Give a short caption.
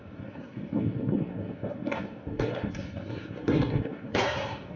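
Aerial fireworks bursting.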